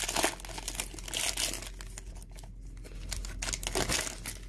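Cellophane wrapper of a football trading card cello pack crinkling and tearing as it is pulled open by hand. The crackle is densest in the first second and a half, then thins to scattered crinkles.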